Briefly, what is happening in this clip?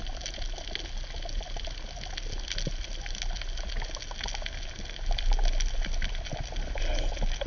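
Underwater ambience picked up by a camera in its waterproof housing while swimming over a reef: a steady low rumble of moving water with many scattered sharp clicks and crackles.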